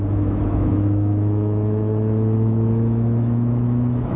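Mazda MX-5 engine pulling through a gear, its pitch slowly rising, with a short break and dip near the end.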